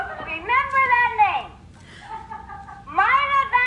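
A woman's voice giving two drawn-out, high-pitched vocal cries that rise and then fall in pitch, about two seconds apart.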